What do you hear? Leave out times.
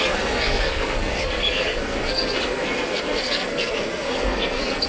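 A huge flock of lesser flamingos calling all at once, a dense, unbroken din of overlapping honks and chatter, with a low rumble underneath.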